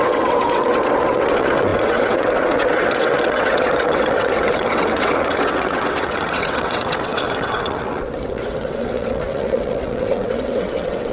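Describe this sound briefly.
Electric gearhead motor and bevel-gear drive of a 16mm-scale model locomotive whirring steadily as it runs along the track hauling wagons.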